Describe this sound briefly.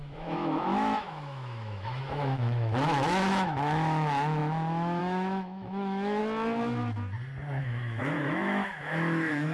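Historic rally car engines revving hard past the camera on a tarmac stage, a Ford Escort Mk2 first. The pitch climbs through each gear and drops at shifts and lifts, and this happens over several runs in a row.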